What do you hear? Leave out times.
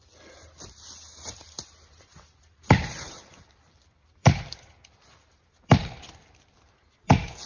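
Axe with a 4-pound head on a 36-inch handle chopping into the trunk of a dead standing tree.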